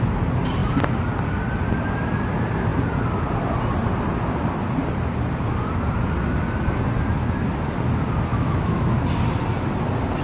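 A siren wailing slowly up and down, rising and falling twice, over a steady hiss of street traffic. There is a sharp click about half a second in.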